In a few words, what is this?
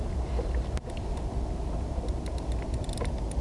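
fishing reel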